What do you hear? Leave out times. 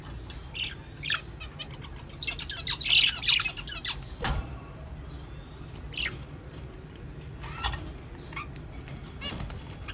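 Young budgerigars making scattered short chirps and squawks.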